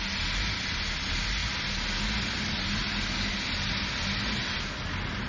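Range Rover P38's six-cylinder diesel engine cranking steadily on the starter without catching, a cold hard start that nearly fires. The owner puts the trouble down to the injection pump or injectors, with some of the six glow plugs likely not working.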